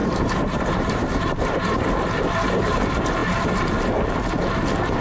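Steady wind noise on a GoPro's microphone on a road bike riding at speed, with a constant rumble underneath.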